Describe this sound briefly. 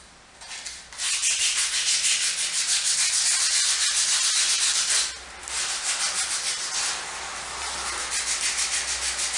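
Hand sanding with sandpaper: quick back-and-forth rubbing strokes on a small workpiece, stopping briefly several times.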